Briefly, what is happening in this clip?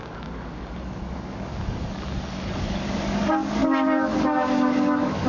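Trucks and vans passing on a wet road, their tyres hissing on the wet surface, with truck horns sounding.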